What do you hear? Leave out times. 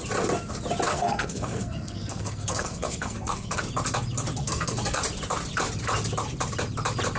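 Chickens in a pen clucking.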